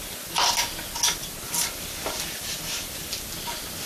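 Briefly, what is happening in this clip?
Small hand-tool cuts shaving the pine bill of a duck decoy.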